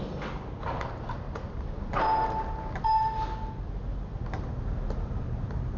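Room noise with a steady low hum and a few sharp clicks. Around the middle come two short held tones in quick succession.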